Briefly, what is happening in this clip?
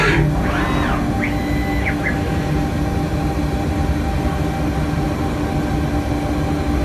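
Solder paste stencil printer running its paste-kneading cycle.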